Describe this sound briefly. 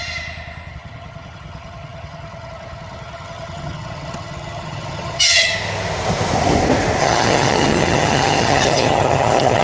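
EG2Tv Ivolga electric multiple-unit trains running past at speed: a steady rush of wheels with clickety-clack over the rail joints.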